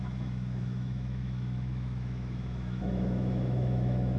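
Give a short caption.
Kubota BX1850 compact tractor's three-cylinder diesel running steadily.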